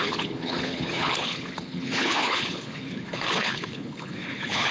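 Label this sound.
aluminium can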